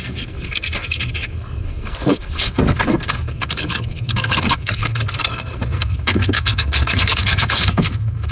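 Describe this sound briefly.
Hand work with bolt hardware on a plastic traction board: 3/8-inch bolts, fender washers and nuts scraping, clicking and clinking as they are fitted through the board's holes. A steady low rumble runs underneath.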